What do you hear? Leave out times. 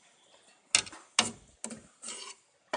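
Metal ladle stirring in an aluminium cooking pot, scraping and clinking against its sides. The clinks and scrapes come unevenly in two spells with a quiet gap between them.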